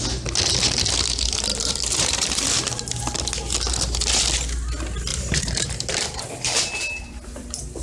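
Close crinkling and rustling handling noise at the microphone, dense and irregular throughout, over a low steady hum.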